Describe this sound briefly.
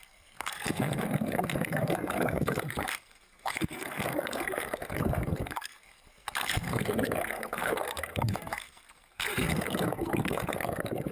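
Water splashing and rushing over a hand-held GoPro camera as a swimmer strokes through the sea, the camera dipping in and out of the water.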